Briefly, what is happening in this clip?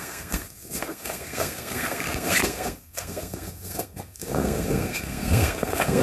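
Backpack zipper being pulled in several strokes, with fabric and packed items rustling and scraping as the bag is handled.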